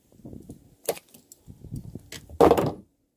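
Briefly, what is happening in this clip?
Handling noise on a plastic kayak: irregular knocks and rustles as fishing line is pulled in by hand to land a small fish.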